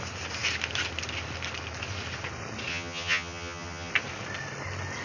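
A pan of coconut milk with beef and garlic cooking over a fire, with steady sizzling and crackling dotted with scattered sharp pops.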